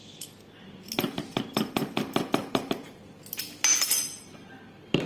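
Kitchen utensils clinking against containers while baking powder is measured into the batter: a quick run of about a dozen light clinks, a short rattle, then one sharp knock near the end.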